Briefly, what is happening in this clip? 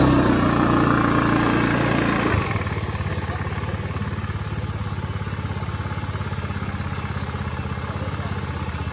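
A motor engine running with a steady low hum.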